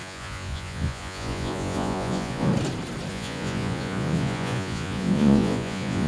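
Steady rainfall with rolling thunder: a low rumble swells about a second in and surges twice more before the end.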